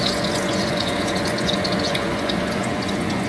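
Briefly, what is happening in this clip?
Tilapia fillets sizzling and crackling in hot oil in a stainless frying pan.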